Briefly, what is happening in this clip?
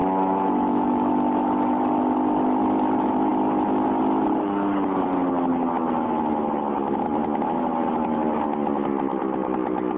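Hercules Prima 5 moped's small two-stroke engine running through a tuning exhaust with a shortened header, with a crackle.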